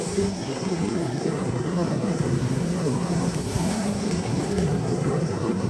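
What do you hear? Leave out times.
Motorcycle engine running while riding in slow traffic, with wind rushing over the microphone.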